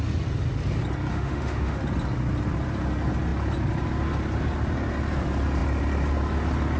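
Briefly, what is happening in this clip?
ATV engines running as the quad bikes ride along a dirt trail, a steady drone with rumble.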